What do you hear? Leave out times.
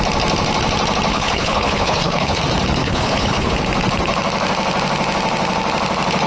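ELGi V-type reciprocating air compressor pump running with its electric motor, a loud steady rapid clatter.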